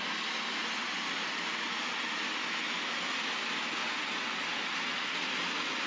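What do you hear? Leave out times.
Caterpillar 627 wheel tractor-scrapers running under load as they fill their bowls with dirt: a steady engine drone that grows slightly louder.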